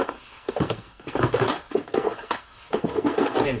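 A man talking, with a sharp click about a second in.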